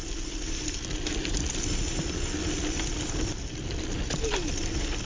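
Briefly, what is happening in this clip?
Mountain bike tyres rumbling and rattling down a dirt trail at speed, with wind rushing over the microphone.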